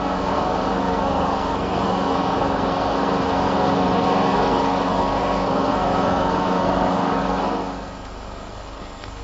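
Early Mercedes-Benz Unimog's diesel engine running steadily while the tractor mows grass with its side-mounted finger-bar mower. About seven and a half seconds in, the sound drops away to a faint hiss.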